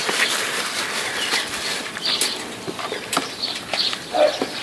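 Great Dane puppies, about five and a half weeks old, making short soft whimpers and squeaks as they mill about, with a few light taps in between.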